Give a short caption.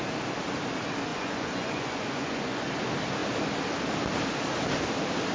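Steady, even roar of breaking ocean surf.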